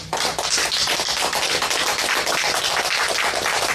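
Audience clapping, many hands at once, breaking out just after the start and carrying on steadily.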